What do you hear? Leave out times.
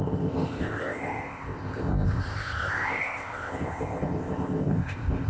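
Motorcycle riding along a road: continuous engine and road noise with wind gusting on the phone's microphone.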